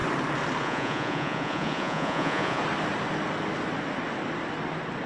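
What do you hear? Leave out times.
City street traffic: engines of cars and a bus running with tyre noise, under a steady low engine drone.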